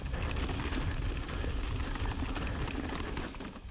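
Mountain bike rolling at speed down a dirt trail: tyre noise over dirt and leaves and the bike's rattle under a loud, steady rumble of wind on the microphone. The noise dips briefly just before the end.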